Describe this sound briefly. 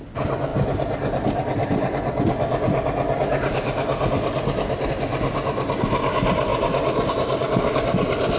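Moving passenger train heard from an open coach doorway: a steady rumble of wheels on the rails with frequent irregular knocks as the wheels cross rail joints.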